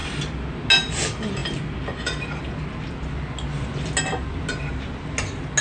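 Metal spoons clinking and scraping against ceramic bowls and plates as people eat, in irregular sharp clinks over a low steady hum.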